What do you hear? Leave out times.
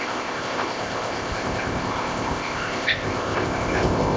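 A Freightliner Class 66 diesel locomotive, with its two-stroke V12 engine running, hauls an intermodal container train past. It grows slowly louder as it nears, with wheels clicking over the pointwork and a thin, steady wheel squeal.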